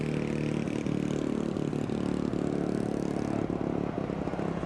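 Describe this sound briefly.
Boeing 737-500 landing, its CFM56-3 turbofan engines running with a steady drone and a high whine.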